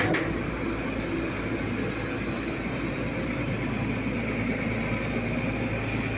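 Heavy diesel engine idling steadily: an even, continuous low hum and rumble with no change in speed.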